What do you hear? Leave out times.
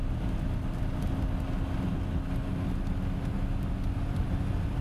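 Loud, steady engine and road noise inside a car cruising at highway speed, with a low engine drone holding a nearly steady pitch.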